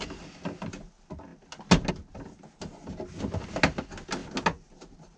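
Irregular small clicks, taps and scrapes of stiff electrical wire being bent and worked into place inside a metal breaker panel, with sharper knocks about two and four seconds in.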